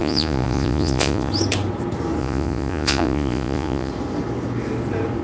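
Knocks and clacks of a manual screen-printing press being worked by hand, as the screen frame is lifted and the press carousel turned, with a few short squeaks.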